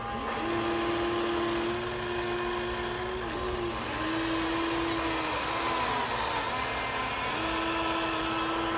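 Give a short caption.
Huina remote-control toy excavator's electric motors whining as it works its boom and bucket.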